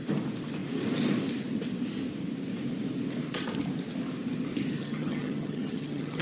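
Courtroom room noise while people stand and move about: a steady low rumble of shuffling and rustling, with a few sharp clicks and knocks.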